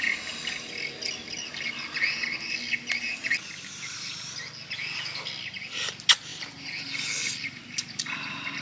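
Birds chirping busily over the cracking of crispy fried crab shells being broken apart by hand and eaten, with one sharp crack about six seconds in.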